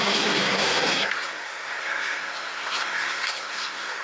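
A steady electrical hum for just over a second, which cuts off abruptly. It gives way to quiet outdoor ambience with a few light clicks.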